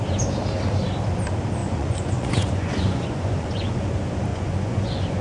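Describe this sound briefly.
Small backyard songbirds giving short, scattered high chirps over steady outdoor background noise, with a few sharp clicks.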